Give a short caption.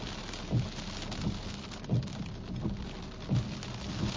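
Steady rain falling.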